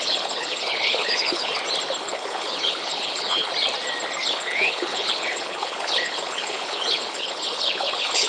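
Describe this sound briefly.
Many small birds chirping and twittering together in a dense outdoor chorus over a faint steady hiss.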